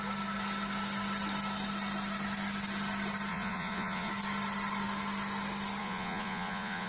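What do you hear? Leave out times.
Aquarium aerator (air pump) humming steadily while air bubbles rise from an airstone in the tank water.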